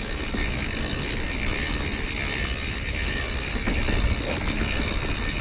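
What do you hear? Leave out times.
Mountain bike being ridden along a dirt trail: a steady rolling and rattling noise.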